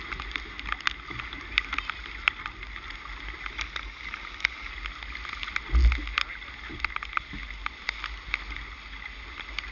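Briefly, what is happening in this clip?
Sailboat under sail.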